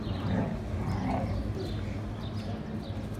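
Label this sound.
bird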